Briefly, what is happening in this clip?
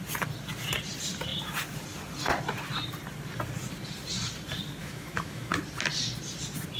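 Hands handling a sheet of rolled-out dough on a wooden cutting board: faint scattered taps and rubbing.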